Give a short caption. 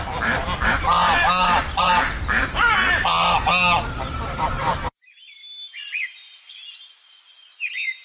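A series of different animal calls, one clip after another.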